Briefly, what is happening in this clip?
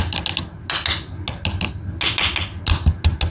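A continuous run of sharp clicks in quick clusters, like typing on a keyboard.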